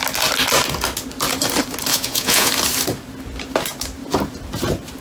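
Clear plastic packaging crinkling and rustling as it is opened by hand. It is busy with crackles for about three seconds, then drops to a few scattered, quieter crackles.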